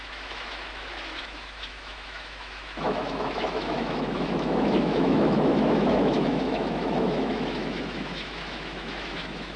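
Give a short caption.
Steady rain, with two long rolls of thunder.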